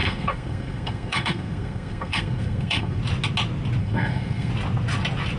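Irregular sharp clicks and taps of a metal rod and wooden pieces being handled on a workbench, about a dozen in all, the loudest about one, two and two and a half seconds in, over a faint low hum.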